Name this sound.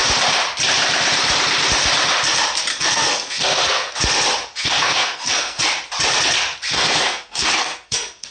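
airsoft gun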